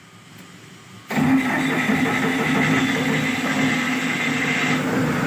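Cummins 50 kVA generator set's diesel engine started from its controller: quiet for about a second and a half, then the engine comes to life abruptly and settles into a steady run.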